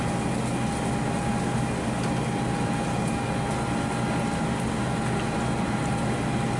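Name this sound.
fire engine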